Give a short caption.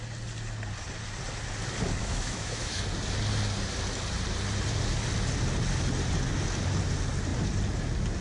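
A vehicle's engine running steadily at low speed while it fords a swollen river, with rushing, splashing water against the body and wind noise on the microphone.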